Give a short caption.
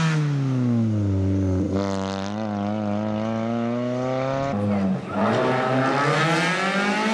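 Suzuki Swift rally car's four-cylinder engine at full throttle on a tarmac rally stage. The note climbs steadily through each gear and drops at each upshift or lift for a corner, several times over. The engine note jumps abruptly a few times.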